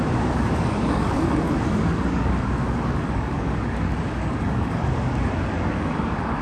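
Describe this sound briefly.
Road traffic: cars and trucks passing on a busy street, a continuous rumble of engines and tyres that swells as heavier vehicles go by.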